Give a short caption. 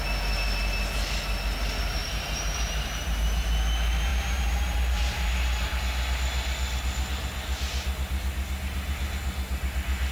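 An EMD SD70ACe diesel locomotive, running as the rear distributed-power unit, rumbles past behind a string of empty coal hoppers and draws away. A thin, high wheel squeal slowly rises in pitch over it.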